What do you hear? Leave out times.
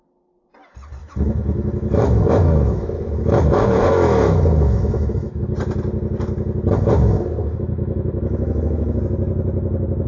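Yamaha YZF-R7's parallel-twin engine.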